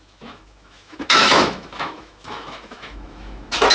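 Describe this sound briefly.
Hammer blows on sheet steel over a stake anvil, as a helmet blank is dished. Scattered blows come first.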